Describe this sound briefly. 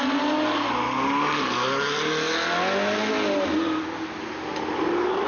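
Performance cars accelerating hard away one after another, engines revving up in pitch and dropping back at each upshift.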